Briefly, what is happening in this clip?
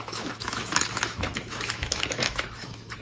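Rap Snacks potato chip bag crinkling and crackling in irregular bursts as it is handled.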